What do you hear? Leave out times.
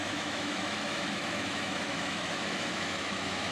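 Airbus A350-900's Rolls-Royce Trent XWB jet engines running at taxi power: a steady rush with several fixed whining tones.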